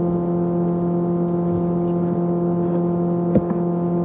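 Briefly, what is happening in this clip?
A 500 GB USB hard drive hums steadily as it spins.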